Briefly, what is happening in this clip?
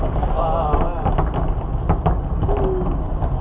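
Fireworks going off in rapid, continuous succession: deep booms and rumbling with many sharp cracks and crackles overlapping.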